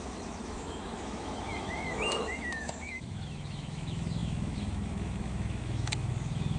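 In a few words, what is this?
helicopter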